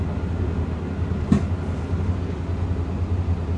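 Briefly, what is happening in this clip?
Cabin noise inside an Iveco Urbanway 18 Hybrid articulated city bus on the move: a steady low rumble.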